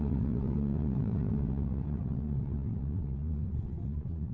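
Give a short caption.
Cabin noise of an airliner decelerating on the runway just after touchdown.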